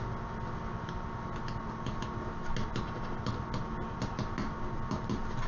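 Pen writing on a slip of paper on a wooden desk: a faint, irregular string of light taps and scratches from the pen tip, growing busier after the first second or so.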